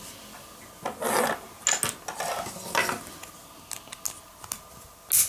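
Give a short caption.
Plastic K'nex construction pieces being handled and fitted together: rubbing and light clicks.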